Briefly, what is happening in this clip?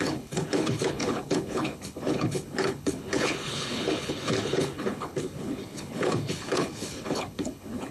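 Bernina B 570 sewing machine stitching a zigzag seam through a bag panel at a slow, uneven pace with its dual feed engaged: a faint run of irregular clicks and mechanical ticking from the needle and feed.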